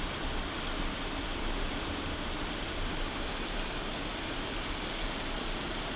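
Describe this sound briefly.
Steady rushing outdoor forest ambience, an even noise like moving air or water, with a few faint high chirps.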